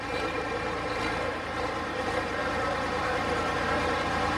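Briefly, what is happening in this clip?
Turbocharged diesel engine of a John Deere Pro Farm pulling tractor running hard under load while dragging the weight-transfer sled, its pitch wavering up and down.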